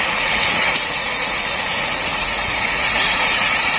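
Water poured from a small cup into a hot aluminium kadai, hissing as it hits the heated metal. The hiss eases a little about a second in and swells again with the next pour near the end.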